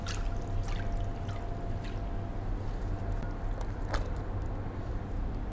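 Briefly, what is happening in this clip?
Water draining from a metal mesh colander of soaked raw chicken pieces into an enamel basin.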